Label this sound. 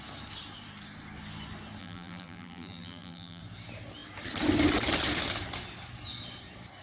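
pigeon wings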